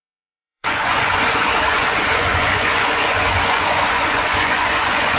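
Heavy rain falling steadily, a loud even hiss that starts abruptly about half a second in.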